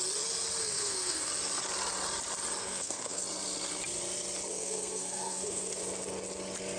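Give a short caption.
Electric motor and gearbox of an HG P402 radio-controlled scale truck whining as it drives, the pitch rising and falling with the throttle.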